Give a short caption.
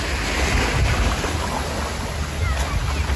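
Small waves washing up a sandy beach and around the hull of a beached sailboat, with wind buffeting the microphone.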